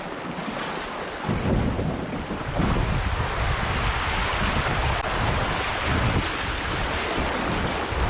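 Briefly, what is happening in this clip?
Rushing water of shallow creek rapids around a kayak.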